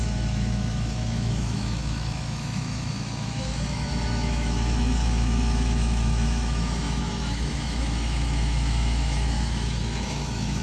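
Upright straight-knife cutting machine running steadily, its vertical reciprocating blade cutting through a thick stack of layered sheet material, with a constant low motor hum.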